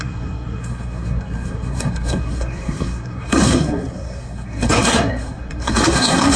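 Metal clanks and rattles as the blower motor and its mounting arms are handled inside the blower housing, during removal of a failed Trane X13 ECM blower motor. There is a low steady rumble, then a sharp knock about three and a half seconds in and a run of clattering knocks near the end.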